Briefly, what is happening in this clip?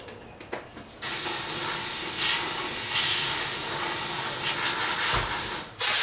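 Airbrush hissing as it sprays paint onto a T-shirt.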